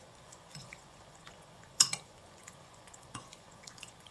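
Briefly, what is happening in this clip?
Metal spoon clinking against a glass mixing bowl while stirring sliced raw fish in a liquid marinade: about a dozen sharp, irregular clinks.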